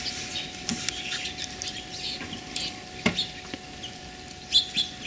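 Small finches chirping: short high calls scattered throughout, with a brief flurry of calls near the end. A single sharp tick stands out about three seconds in.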